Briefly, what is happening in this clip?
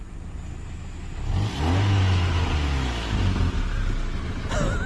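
Land Rover Freelander SUV driving slowly up a sandy forest track toward the listener.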